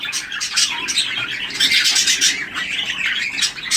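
Many caged budgerigars chirping and chattering together, a dense run of quick, high, overlapping calls.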